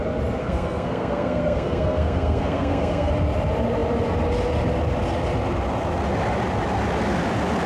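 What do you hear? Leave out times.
Nankai 10000 series and 7100 series electric limited express train pulling into the station along the platform.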